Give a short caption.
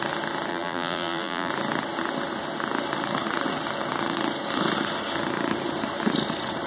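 Tabby cat purring steadily while being stroked on the head, close to the microphone.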